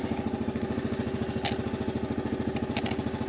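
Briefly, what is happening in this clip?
Yamaha Grizzly ATV's single-cylinder engine running.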